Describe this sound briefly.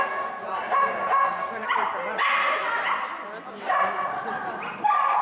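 A dog barking and yipping over and over, almost without pause.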